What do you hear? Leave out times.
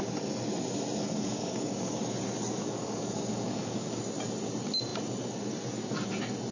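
Steady hiss of the small gas burner heating the lower globe of a siphon coffee maker.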